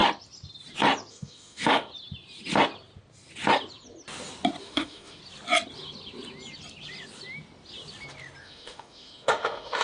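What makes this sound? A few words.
knife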